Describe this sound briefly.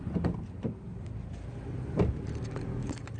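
A motor vehicle engine running at a steady idle, with a few sharp metallic clinks.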